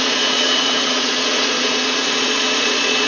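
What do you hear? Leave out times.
Electric hand mixer with twin wire beaters running steadily on its lowest speed, whipping egg whites into a froth: a steady motor hum with a high whine on top.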